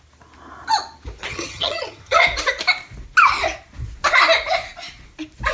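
Young children laughing in repeated bursts, starting about a second in and carrying on after that.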